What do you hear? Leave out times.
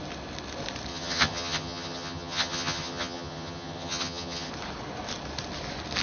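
Potted camellia root ball being pulled apart by gloved hands: potting soil crumbling and crackling and leaves rustling, in irregular crackles and scratches.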